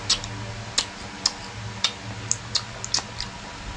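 Close-miked wet mouth clicks and lip smacks from eating oysters and licking fingers: a string of sharp little clicks at uneven intervals, about two a second.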